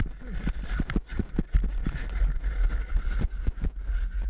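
Snowboard sliding and scraping down firm, tracked snow, with many sharp knocks as the board chatters over the bumpy surface, under a heavy rumble of wind on the microphone.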